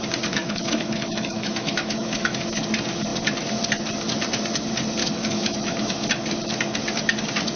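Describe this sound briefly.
Motorised ProForm treadmill running with a steady hum, under a fast, even patter of clicks from two corgis' paws trotting on the moving belt.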